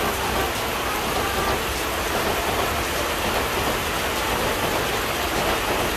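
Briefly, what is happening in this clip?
Steady rain falling on roofs and the village, with a low rumble underneath.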